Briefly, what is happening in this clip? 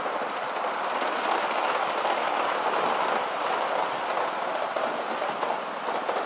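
Large-scale model trains running on track, a steady rumble and rattle of wheels on rail.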